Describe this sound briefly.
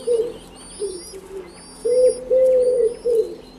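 Songbirds singing, with quick runs of repeated high chirps and trills.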